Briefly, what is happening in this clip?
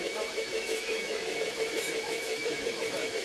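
Steady mechanical hum with a thin high whine above it, unchanging throughout, with occasional dull low thuds.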